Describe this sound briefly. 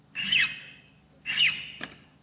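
Two strokes of a file across a key blank while impressioning a key, each a short screech that falls in pitch.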